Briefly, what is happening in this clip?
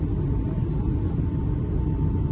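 Steady cabin noise inside a Boeing 757 airliner descending to land: a deep rumble of airflow and engines, with a thin, steady high tone over it.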